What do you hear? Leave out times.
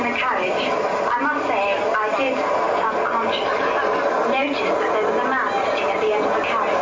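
Recorded radio-play soundtrack played back over a PA: a steady train-like rumble with voices over it, the track the performer mimes to.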